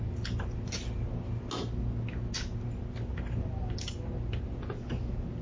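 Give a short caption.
Close-up eating sounds: chewing and mouth clicks on breaded fried chicken.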